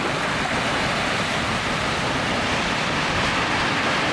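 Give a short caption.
Rockfall off a mountain cliff.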